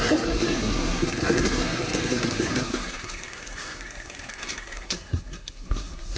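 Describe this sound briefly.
Yamaha YZ250 two-stroke single-cylinder dirt bike engine being ridden on a trail. The revs rise and fall constantly as the throttle is worked.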